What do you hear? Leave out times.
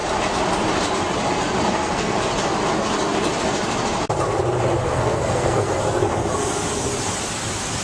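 Mine-train roller coaster running along its track, a steady loud rattle and clatter of the cars' wheels.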